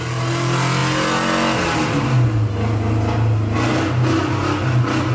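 Car engine on a workshop test stand running loudly and being revved, its pitch stepping up about one and a half seconds in.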